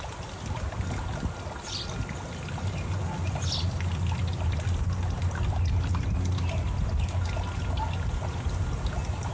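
Water from a small bubbler fountain in a terracotta birdbath, welling out of the top and trickling down into the basin, running steadily.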